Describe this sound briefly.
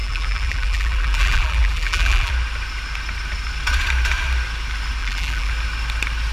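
Go-kart engines idling and running slowly, heard through a wet onboard camera microphone. There is a heavy low rumble throughout.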